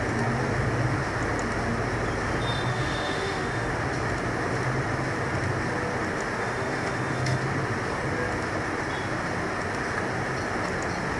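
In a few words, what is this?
background noise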